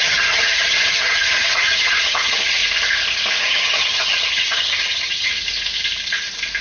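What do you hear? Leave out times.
Curry leaves sizzling and spluttering in hot mustard oil in a steel kadhai for a tadka.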